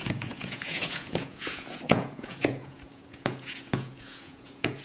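Felt-tip marker tapping and scratching on paper over a tabletop as a capuchin monkey draws, a string of sharp, irregular taps about one or two a second.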